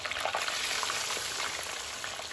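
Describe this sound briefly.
Chicken wings deep-frying in a large stainless-steel stockpot of hot oil: a steady crackling sizzle that swells louder at times as more wings go in.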